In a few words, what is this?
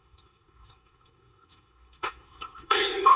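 cuckoo clock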